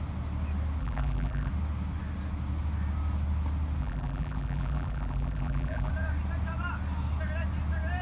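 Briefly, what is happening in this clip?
A steady low rumble with faint, distant voices of players calling out on the field every so often.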